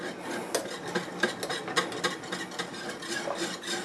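A spoon stirring a thick, hot soup mixture, with repeated scrapes and clinks against the container, several a second.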